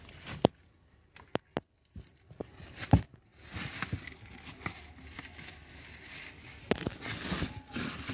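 Rustling and crunching of dry plants and loose debris, with scattered sharp clicks of steps on stone. The rustling thickens from about three seconds in.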